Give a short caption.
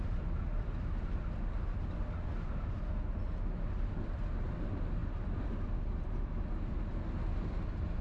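Volvo B9R coach heard from inside its cabin at highway cruising speed: a steady deep rumble of engine and road noise with faint steady tones above it.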